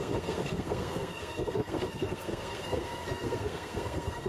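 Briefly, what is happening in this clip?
Honda Gold Wing motorcycle engine running as the bike rolls slowly along, a steady low rumble with a faint steady whine above it.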